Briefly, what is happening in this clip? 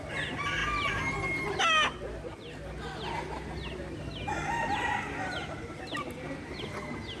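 Roosters crowing one after another, several long crows across the stretch.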